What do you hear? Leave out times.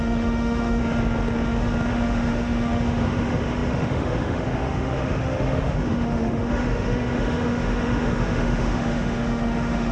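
Dirt late model race car's V8 engine running hard at a near-steady pitch, heard from inside the cockpit with heavy wind and road noise.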